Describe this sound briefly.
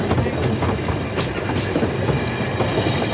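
Double Fairlie narrow-gauge steam locomotive Merddin Emrys rolling slowly past at close range, a steady rumble and clatter of its wheels and running gear on the track.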